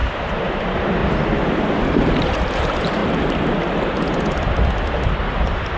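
Steady wind buffeting the microphone, with a low fluctuating rumble, over the rush of moving river water around an inflatable pontoon boat.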